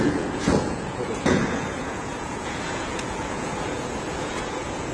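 Car assembly-line factory noise: a steady hum of machinery and conveyors, with three heavy clunks in the first second and a half.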